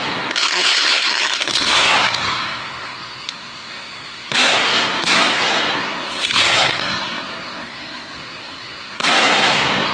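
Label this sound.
fireworks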